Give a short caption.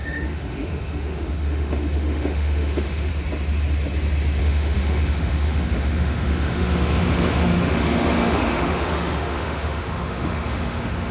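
CSX freight train rolling past at close range, its cars' wheels rumbling and clacking on the rails.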